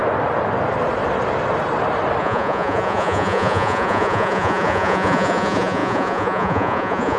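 Steady outdoor background rush of noise, unchanging in level, with a few faint high chirps.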